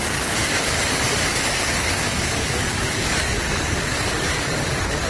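Water from a row of small fountain jets splashing steadily into a stone basin.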